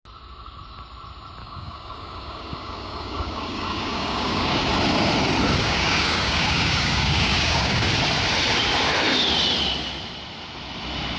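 A DB double-deck Regional-Express train hauled by an electric locomotive passing through the station: the rumble of wheels on rail builds to its loudest in the middle, with a brief falling high squeal about two-thirds through, then eases off and swells again near the end with a few rail-joint knocks.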